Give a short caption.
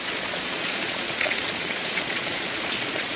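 Heavy rain falling steadily on a wooden deck and the surrounding trees, an even, unbroken hiss of drops.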